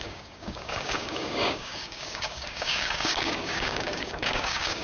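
Paper pages of a large handwritten register rustling as they are handled and turned, in short irregular bursts, the loudest about three and a half and four and a half seconds in.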